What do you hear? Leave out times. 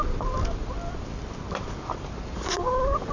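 Hen clucking: a few short clucks.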